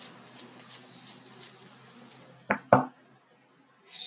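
A deck of fortune-telling cards being handled: a quick run of light snapping clicks, then two sharper taps on the table a little under three seconds in.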